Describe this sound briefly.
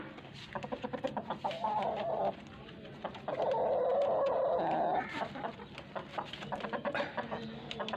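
Chickens clucking in quick runs of short notes, in several spells.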